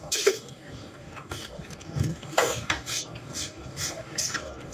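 A scattering of irregular light clicks and taps, several close together about three to four and a half seconds in, over a faint low rumble.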